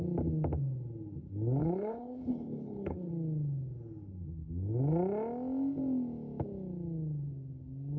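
Infiniti G35's 3.5-litre V6 revved from idle through a modified dual exhaust with a new resonator and Y-pipe: about four revs, each climbing quickly and then falling away slowly. There are a few sharp pops as the revs drop.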